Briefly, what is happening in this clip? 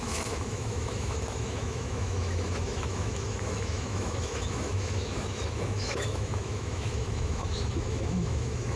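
Honeybees humming steadily around an opened hive super. A couple of short clicks sound over the hum.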